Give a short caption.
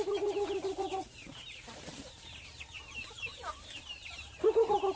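A flock of chickens and chicks clucking and peeping.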